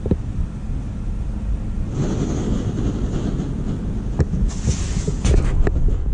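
Small canister gas stove under a titanium mug, its burner hiss growing about two seconds in as the valve is turned up, over wind rumbling on the microphone. A few sharp clicks are scattered through.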